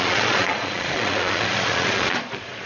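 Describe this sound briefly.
Numatic Henry 160 canister vacuum cleaner running steadily on carpet, a constant rushing noise over a low hum.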